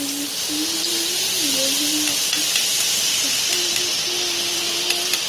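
Drops of gram-flour batter sizzling steadily as they deep-fry into boondi in hot oil. A few light metal clicks come from the spoon and perforated ladle as the batter is pushed through.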